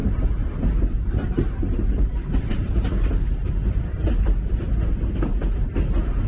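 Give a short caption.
Narrow-gauge railroad cars rolling along the track, heard from on board: a steady low rumble of wheels on rails with a few faint clicks.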